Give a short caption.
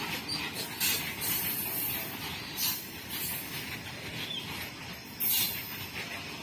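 Freight train of open-top box wagons rolling past: steady clatter of wheels over rail joints, with several bursts of high-pitched wheel squeal.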